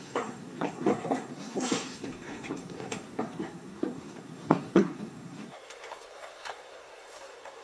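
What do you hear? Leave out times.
Irregular metal clicks, clinks and light knocks of a metal light bar and its mounting hardware being handled and fitted against the bumper mounting tabs.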